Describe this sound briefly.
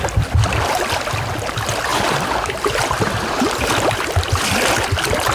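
Campfire crackling and popping, with light rain pattering.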